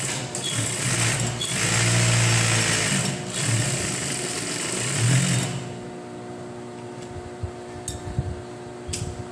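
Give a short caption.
Juki 5550 single-needle lockstitch industrial sewing machine stitching at speed in three runs.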